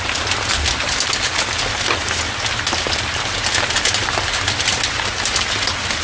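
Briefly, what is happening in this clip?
Forest rain ambience: steady rain with many scattered drop ticks over a low steady rumble.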